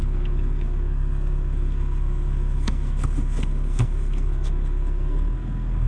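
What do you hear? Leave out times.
Engine and tyre noise inside the cab of a four-wheel-drive vehicle driving a rough gravel and snow track, with the engine note shifting a few times. Scattered sharp clicks and rattles are heard a few times along the way.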